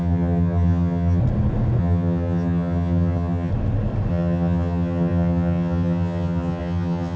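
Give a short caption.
Steady low drone of a car's engine and tyre noise, heard from inside the cabin.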